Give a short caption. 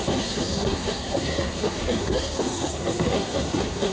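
Furka steam railway train running, heard from an open carriage window: steady rumble and rattle of the carriages on the track.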